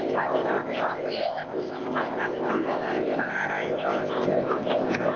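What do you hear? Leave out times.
Several people talking at once in close conversation.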